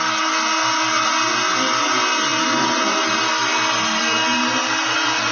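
Air-driven acrylic Tesla turbine and its generator spinning at high speed on compressed air at about 40 psi, a steady high-pitched whine and hiss of air that does not change.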